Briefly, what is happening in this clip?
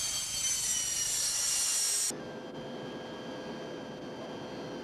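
Antonov An-74 twin turbofan jet passing low and landing on the ice: a high engine whine sliding down in pitch over a loud rush of jet noise, in several edited pieces that cut in and out. It ends in a long steady rush that stops abruptly.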